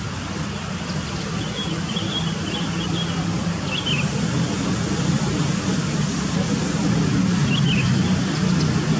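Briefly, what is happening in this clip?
Steady low rumble of road traffic that grows slowly louder, with a few brief high chirps over it.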